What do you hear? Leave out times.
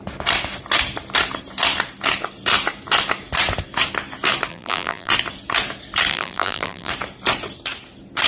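Handheld pepper grinder being twisted to grind black peppercorns.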